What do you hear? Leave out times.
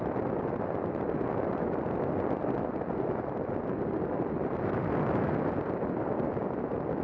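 Steady wind rush and road roar on a motorcycle-mounted camera riding at speed, with the crackle of wind buffeting the microphone.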